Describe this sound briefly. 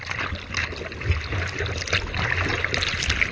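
Whitewater rushing and splashing over the nose of a surfboard as the surfer paddles through broken waves.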